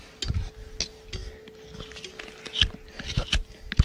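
Farrier's hoof knife scraping and paring the sole of a horse's hoof in scattered short scrapes and clicks, with a few dull low thumps as the hoof is handled. A faint steady tone runs through the first three seconds.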